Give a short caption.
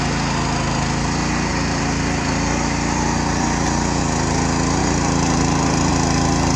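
A 7.5 hp walk-behind power weeder's engine running steadily under load as its tines work through a paddy field.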